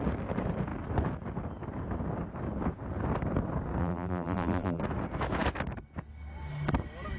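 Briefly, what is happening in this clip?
Wind buffeting the phone's microphone from a moving car, over road and engine noise.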